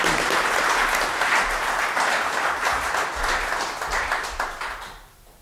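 Audience applauding, many hands clapping, dying away about five seconds in.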